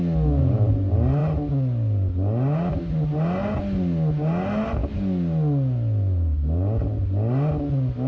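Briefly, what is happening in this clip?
Hyundai Veloster's four-cylinder engine revved over and over in park through an aftermarket catback exhaust.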